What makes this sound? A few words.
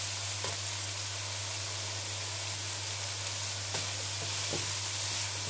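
frying food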